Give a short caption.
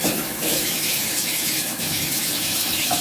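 Kitchen tap running steadily into a sink, with a few faint clinks.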